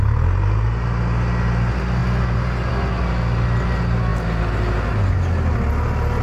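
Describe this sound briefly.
Farm tractor's diesel engine working under load as it pulls a disc plough through dry soil.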